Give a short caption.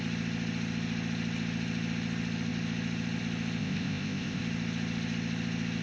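Washing machine drum spinning at a constant speed, heard from inside the drum: a loud, steady hum with several steady low tones.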